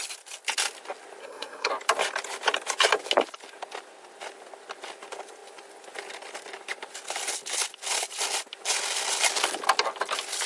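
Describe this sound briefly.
Light handling noises: scattered small clicks, taps and rustling.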